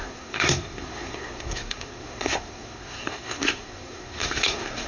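Hockey trading cards flipped through by hand, one card slid off the stack at a time: several short, soft swishes and flicks of card stock.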